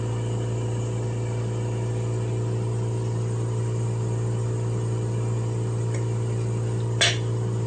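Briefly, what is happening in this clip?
Puritan Bennett 840 ventilator running its short self-test with the patient Y blocked.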